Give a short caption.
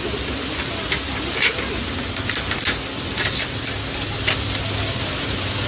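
Clear plastic protective film crinkling and crackling as it is peeled off a new smartphone and handled, with scattered sharp clicks.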